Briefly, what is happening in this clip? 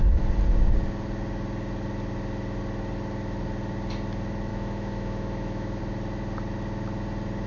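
A steady low hum made of several held tones.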